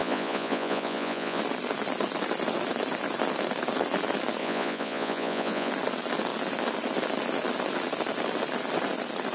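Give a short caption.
Heavy rain falling steadily, a dense, even patter of drops with no let-up.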